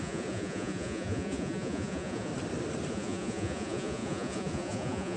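Loud, steady noise of surf washing up the beach at the water's edge, mixed with wind buffeting the microphone.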